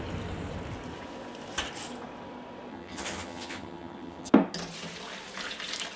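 Kitchen sounds of a steel pot: a few clinks of metal, then one sharp, loud metal knock a little past halfway. Right after it, water and cooked noodles pour from the pot into a stainless mesh strainer in the sink, stopping shortly before the end.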